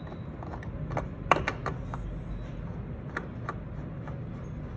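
Light, irregular clicks and taps as a new spin-on oil filter is handled and threaded onto a motorcycle engine by hand; the sharpest click comes a little under one and a half seconds in.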